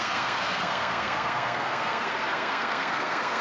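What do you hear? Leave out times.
Semi-trucks and other highway traffic driving past, steady engine and tyre noise.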